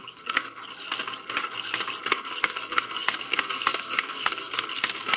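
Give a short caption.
Hand-cranked 3D-printed plastic gear train, with partial pinions driving a rack back and forth: rapid clicking and clattering of plastic gear teeth.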